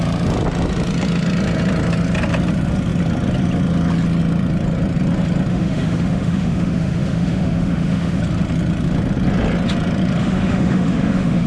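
A small fishing boat's petrol engine running at a steady speed, an even low hum that does not rise or fall.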